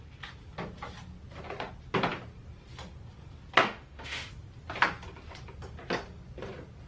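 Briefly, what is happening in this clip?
Plastic bottles of cleaning products being set down and shuffled on a chrome wire shelf: a string of irregular knocks and clatters.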